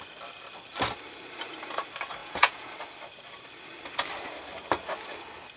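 Hands handling a plastic and die-cast model car chassis: a few scattered light clicks and taps, the sharpest about a second in.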